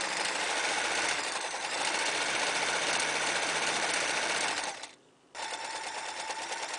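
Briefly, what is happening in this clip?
Frister & Rossmann 503 electric sewing machine running fast and steadily, stitching test rows along a strip of fabric.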